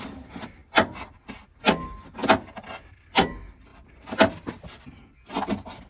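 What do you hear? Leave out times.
Hand-turned removable key in a Flaming River heavy-duty battery disconnect switch, worked in its socket while the switch is tested. It gives a run of sharp metallic clicks and knocks at uneven spacing, several with a short ring.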